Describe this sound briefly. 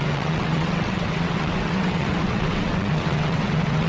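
Steady hiss of falling rain.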